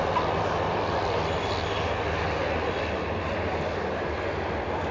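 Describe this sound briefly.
Radial engines of a Junkers Ju 52 trimotor droning steadily as it flies low.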